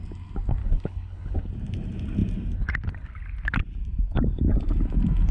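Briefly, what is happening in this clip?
Underwater sound of water moving around the camera.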